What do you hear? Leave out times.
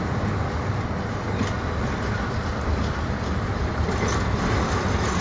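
Passenger train moving slowly toward the listener during shunting: a steady low rumble with the rolling noise of wheels on rail.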